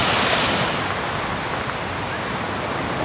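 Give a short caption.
Small waves breaking and washing up a sandy beach: a steady surf hiss that swells and ebbs.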